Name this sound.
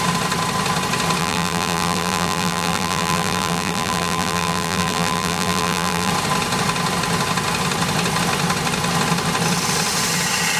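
belt grinder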